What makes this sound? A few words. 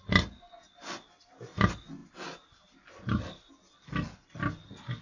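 hyena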